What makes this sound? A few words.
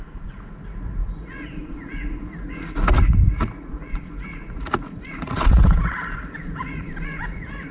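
blue jay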